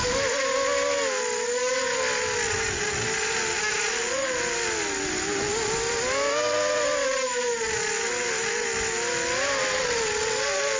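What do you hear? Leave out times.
EMAX Nighthawk Pro 280 racing quadcopter's brushless motors and propellers whining, the pitch rising and falling constantly with the throttle.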